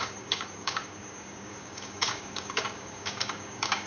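Typing on a computer keyboard: about ten uneven keystrokes, with a pause of about a second in the middle.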